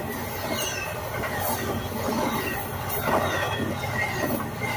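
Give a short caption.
Amtrak Amfleet passenger cars rushing past at speed: a steady rumble and rush of wheels on rail, heard played back through a device speaker.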